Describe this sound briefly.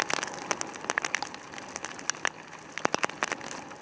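Heavy rain striking a motorcycle-mounted camera in dense, rapid ticks, over steady wind and road-spray noise from a Yamaha YZF600R Thundercat riding on a wet motorway.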